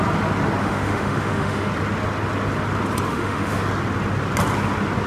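Steady low hum and hiss of an indoor badminton hall, with a few sharp taps of badminton rackets striking a shuttlecock past the middle, the loudest about four seconds in.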